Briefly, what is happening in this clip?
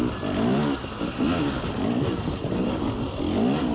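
Enduro motorcycle engine ridden hard, revving up and down in short bursts, its pitch repeatedly rising and falling as the throttle is opened and closed.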